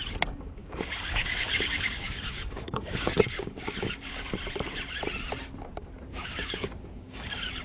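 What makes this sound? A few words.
fishing reel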